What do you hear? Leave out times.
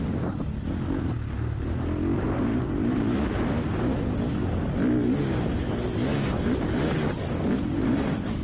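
Four-stroke single-cylinder dirt bike engine heard on board while riding, running continuously with the revs rising and falling.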